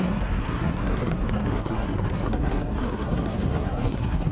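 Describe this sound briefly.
Steady wind rush buffeting the microphone of a camera on a mountain bike ridden at race pace.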